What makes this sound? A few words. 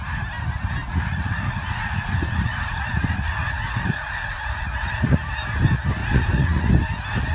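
snow goose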